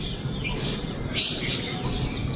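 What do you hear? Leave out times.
Birds calling.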